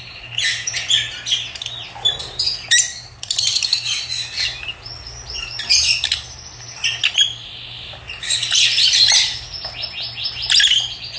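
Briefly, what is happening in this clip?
Lovebirds chirping and chattering: a steady run of short, high-pitched calls, with bursts of denser, rapid chatter now and then.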